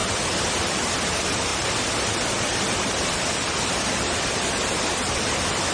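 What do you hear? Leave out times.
Steady rushing of a waterfall pouring into its plunge pool, an even hiss of falling water.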